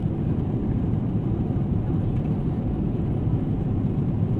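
Steady cabin noise of a Boeing 777-300ER in cruise: the even, low rush of airflow and engines heard inside the passenger cabin.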